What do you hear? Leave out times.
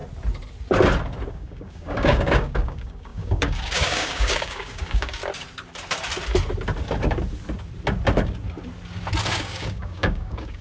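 Goats jostling and feeding at a wooden feed box: repeated knocks and bumps against the boards and corrugated metal, with grain rattling out of a plastic scoop.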